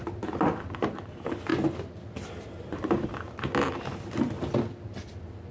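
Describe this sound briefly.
Board-game components being handled in a cardboard box: plastic wrapping crinkling, with light clicks and taps of pieces and cardboard.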